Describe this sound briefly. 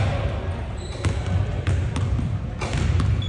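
Basketballs bouncing on a hardwood gym floor in a large echoing hall: irregular thuds at uneven intervals, over a steady low hum.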